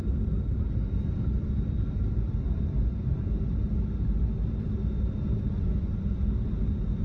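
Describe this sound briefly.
Cabin noise of a Boeing 717-200 heard from a rear seat near its tail-mounted Rolls-Royce BR715 engines: a steady heavy rumble with a low hum and a faint high engine whine, on landing.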